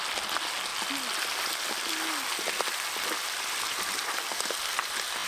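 Crab pieces sizzling in hot oil as they stir-fry with shallots, garlic and chili: a steady hiss with frequent small crackles and pops.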